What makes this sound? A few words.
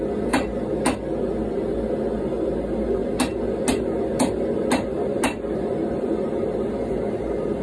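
hammer on anvil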